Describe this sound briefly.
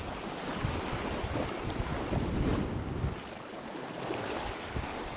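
Sea surf washing over shore rocks, with wind buffeting the microphone.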